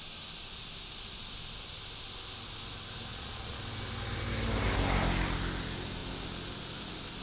中山東路二段, Xinwu Dist., Taoyuan City - Cicada and traffic sound
Facing the woodsCicada cry, traffic sound